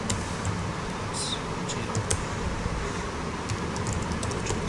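Computer keyboard being typed on: scattered key clicks at an uneven pace, over a steady background hiss.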